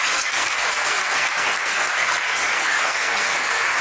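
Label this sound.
applause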